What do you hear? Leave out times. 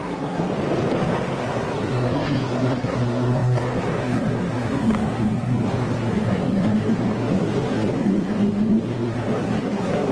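Outboard-powered boats running at speed through choppy water, a steady engine drone over the rush of spray and wind on the microphone. The engine tone shifts a couple of times as one boat gives way to the next.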